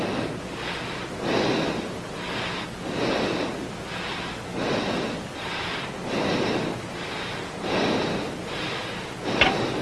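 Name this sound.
breathing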